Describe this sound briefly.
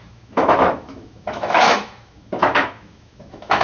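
Chrome vanadium sockets and a ratchet being taken out of a metal case and set down one after another on a wooden workbench: a string of clacks and metal clinks, a few of them ringing briefly.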